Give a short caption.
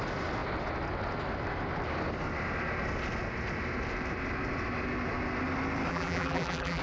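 Can-Am Maverick X3 XRS side-by-side's turbocharged three-cylinder engine running at a steady cruise on a dirt road, under a heavy rush of wind and tyre noise.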